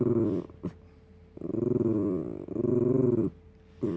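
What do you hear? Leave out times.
Small white long-haired dog growling in long, grumbling growls that rise and fall in pitch: two drawn-out growls.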